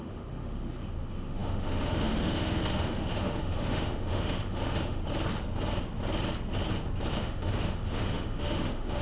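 The MIPS diesel engine of a 1978 Berliet PR100 MI bus running with the bus standing still. It gets louder about two seconds in, then settles into a regular pulsing about three times a second.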